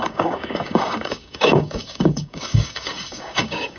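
Handling noise from a collectible display box: paper inserts rustling and sliding as they are pulled out, with a few light knocks against the box, the sharpest click about one and a half seconds in.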